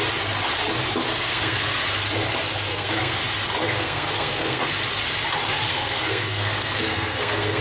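Potatoes, onion, tomato and green chillies frying in oil in a non-stick pan, with a steady sizzle as a spatula stirs the freshly added dry spices through, with a few light scrapes of the spatula against the pan.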